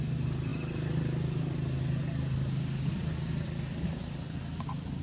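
A steady, low engine hum, like a motor vehicle running nearby, easing off about two and a half seconds in; a couple of faint ticks near the end.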